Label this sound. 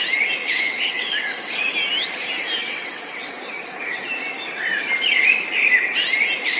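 birds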